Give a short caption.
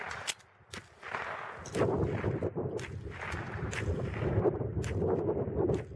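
Semi-automatic 9mm M31 Suomi carbine fired in quick single shots.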